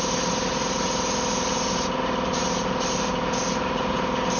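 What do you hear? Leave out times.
Gravity-feed paint spray gun hissing as compressed air atomises freshly mixed, catalysed paint.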